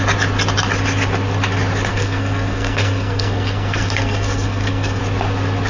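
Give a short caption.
Hands opening a small cardboard battery box and handling its plastic packet: scattered light rubs, scrapes and clicks over a steady low hum.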